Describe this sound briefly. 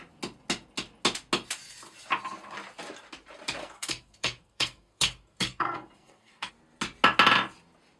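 Hand hammer striking a red-hot 15 mm square mild steel bar on an anvil during forging.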